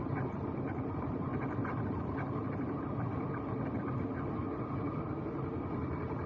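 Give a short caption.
Motorcycle engine running steadily while riding, a constant drone at an even level.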